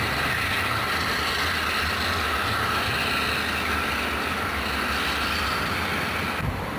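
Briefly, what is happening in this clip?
Diesel switcher locomotive running as it moves slowly along yard track, a steady low rumble under a hiss.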